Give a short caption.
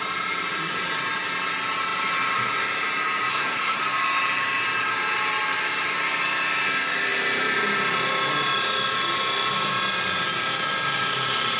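CNC wood-turning lathe running with a steady machine whine.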